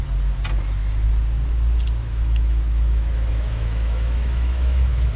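Light metallic clicks and clinks as a steel mounting bracket and its bolts are handled and fitted by hand, a few sharp ticks scattered through, over a steady low rumble.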